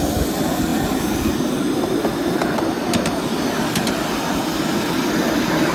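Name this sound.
model steam train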